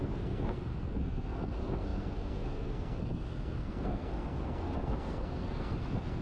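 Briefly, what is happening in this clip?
Yamaha NMAX scooter's single-cylinder engine running on the move, with heavy wind noise on the microphone; the engine note rises and falls with the throttle.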